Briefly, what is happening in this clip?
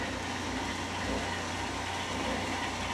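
Sound-equipped HO-scale Alco HH600/660 model diesel switcher running with a freight train: its onboard Quantum sound system plays a diesel engine rumble through the model's speaker, over the clicking of wheels on the track.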